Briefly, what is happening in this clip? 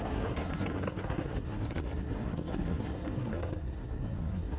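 Loud, steady wind buffeting the microphone, a continuous rush with a heavy low rumble, as a camera picks up while riding.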